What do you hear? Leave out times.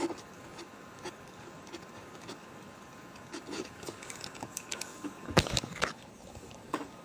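Scratchy strokes of handwriting on lined spiral-notebook paper, with small taps and rubs.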